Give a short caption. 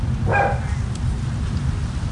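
A dog barking.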